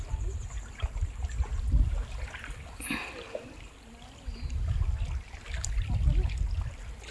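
Waterside ambience: gusty wind rumbling on the microphone, with a soft trickle and lapping of shallow water. The rumble swells about two seconds in and again in the second half.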